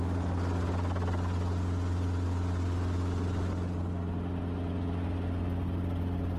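Light helicopter's engine and rotor droning steadily, heard from inside the cabin as it lifts off and flies low over the ground; the high hiss eases a little about four seconds in.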